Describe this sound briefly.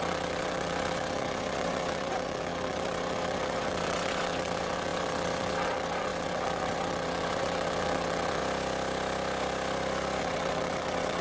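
Small air-cooled single-cylinder diesel engine on a hydraulic log splitter, running steadily at a constant speed.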